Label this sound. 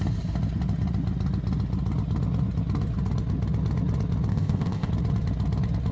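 rumble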